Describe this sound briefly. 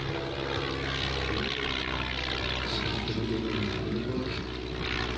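Stampe SV-4C biplane's 140 hp inverted four-cylinder Renault engine and propeller droning steadily as it flies past in display.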